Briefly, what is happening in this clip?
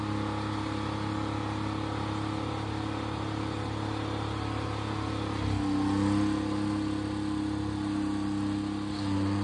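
Timberjack skidder's diesel engine running steadily.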